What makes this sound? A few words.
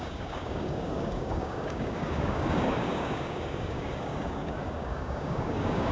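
ocean waves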